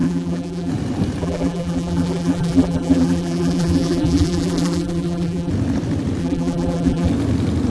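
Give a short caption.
A long convoy of motorcycles, big cruiser motorcycles among small scooters, riding slowly past in a continuous mass of engine noise.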